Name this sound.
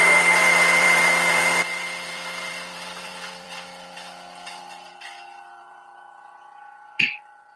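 coffee grinder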